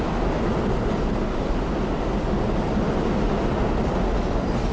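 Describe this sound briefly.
Budd-built R32 subway cars of an A train leaving an underground station: a steady rumble of wheels on rail as the cars pass the platform.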